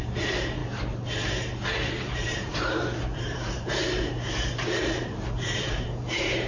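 A woman breathing hard and rhythmically while doing bicycle crunches, with short forceful exhalations about every half second to second. A steady low hum runs underneath.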